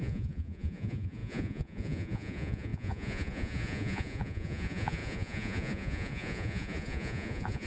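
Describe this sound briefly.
Mountain bike descending a rocky dirt trail at race pace, heard from a helmet-mounted camera: wind buffeting the microphone over a continuous rumble of tyres on loose dirt and stones, with a few small clicks and rattles from the bike.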